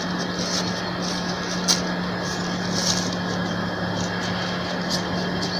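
A few short, crisp crackles of frosty dry leaves and grass as a small dog pushes its way through them, over a steady low hum.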